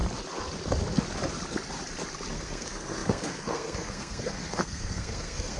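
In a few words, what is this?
wind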